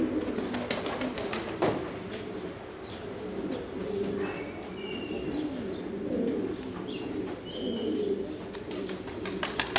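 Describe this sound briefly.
Male Jiennense pouter pigeons cooing, several at once, in repeated rising-and-falling calls. Wing flaps break in now and then.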